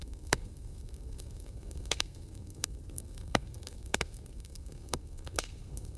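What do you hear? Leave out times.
Burning coal briquettes crackling: sharp pops and ticks at irregular intervals over a low steady rumble of the fire.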